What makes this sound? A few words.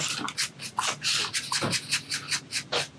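brush pen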